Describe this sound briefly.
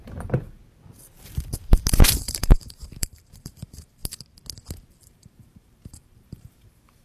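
Phone being handled close to its microphone: scattered clicks and rustles.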